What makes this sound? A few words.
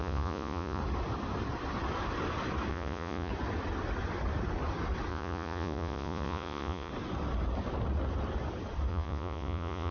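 jet aircraft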